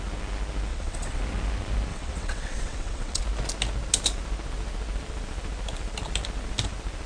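Keystrokes on a computer keyboard, typed slowly: scattered single key clicks, mostly in two short runs, over a faint low hum.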